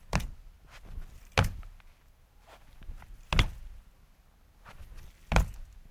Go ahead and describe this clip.
jump land wood
Jumping and landing on wood floor. Recorded on an Olympus LS-P4.